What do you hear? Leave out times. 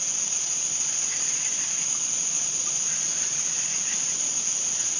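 Insects droning steadily at a high pitch.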